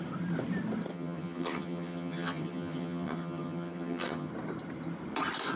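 Metal strainer, spoon and glass bowls clinking as kitchenware is handled: a few separate sharp taps, then a louder quick cluster of clinks near the end, over a faint low hum.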